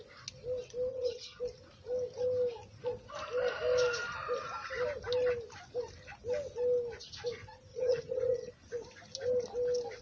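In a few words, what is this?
cooing calls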